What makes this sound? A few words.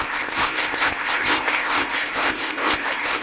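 bow saw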